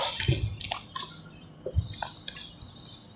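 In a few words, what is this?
page turning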